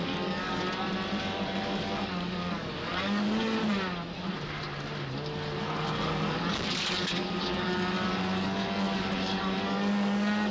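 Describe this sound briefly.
Peugeot 205 rally car's engine heard from inside the cabin, driven hard on a snowy special stage.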